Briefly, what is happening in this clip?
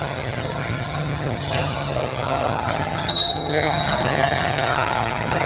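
Indoor basketball game sounds in a large, echoing gym: the ball bouncing and continuous overlapping chatter from players and spectators, with several short high-pitched squeaks.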